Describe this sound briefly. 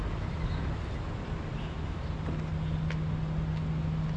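City street traffic noise.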